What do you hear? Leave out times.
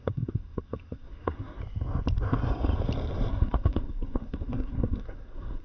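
Clicks and knocks of a fishing rod and spinning reel being handled and set into a rod holder on a plastic kayak, over low rumbling handling noise.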